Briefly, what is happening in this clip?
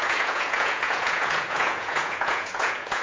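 Audience applause.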